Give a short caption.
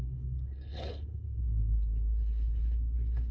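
A man breathing heavily through his nose and mouth while holding back tears.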